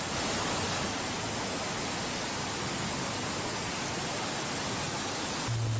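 Floodwater rushing through a street, a loud steady rush of water. Near the end a bus's engine adds a low steady hum as the bus drives through the flood.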